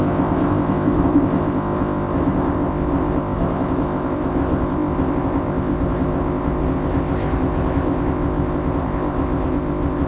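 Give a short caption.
Steady low road and engine noise inside the cabin of a Mitsubishi sedan moving at road speed.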